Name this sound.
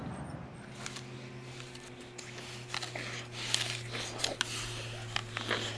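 apples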